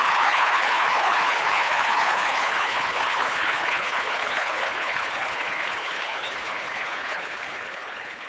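Crowd applause, many hands clapping in a dense steady patter, fading out gradually over the last few seconds.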